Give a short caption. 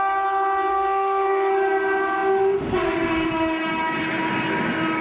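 WAP-7 electric locomotive sounding its horn in one long continuous blast as the express approaches at speed.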